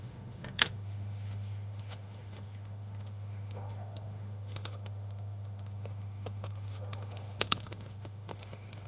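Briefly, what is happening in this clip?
Scotch tape pulled and torn from its dispenser and pressed around a cut plastic bottle.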